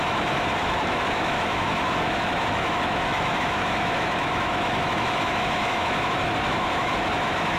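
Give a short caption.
Small two-stroke engine of a motorized bicycle running loud and steady at cruising revs under way, its pitch wavering slightly as the throttle changes.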